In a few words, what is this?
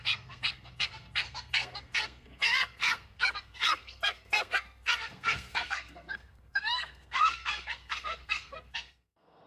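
dhole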